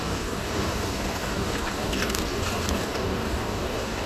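Steady low rumble of wind and water noise aboard a small fishing boat on a lake, with one sharp knock near the end.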